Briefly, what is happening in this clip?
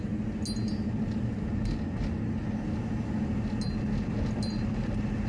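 Inside the cabin of a 2008 Jeep Grand Cherokee Laredo pulling away at low speed: steady engine and road rumble with a low hum, and a few faint light clinks here and there.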